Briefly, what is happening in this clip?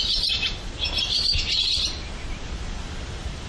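Marsh warbler singing, imitating a barn swallow's twitter in short phrases of quick, high notes.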